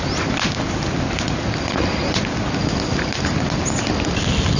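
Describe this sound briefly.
Open wood fire of dry sticks crackling, with scattered sharp snaps and pops over a faint steady hiss.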